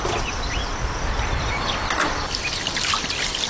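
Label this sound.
rooster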